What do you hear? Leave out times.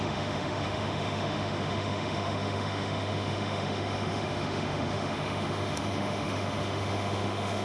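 Steady mechanical hum: a constant low drone with a few held tones above it and an even hiss.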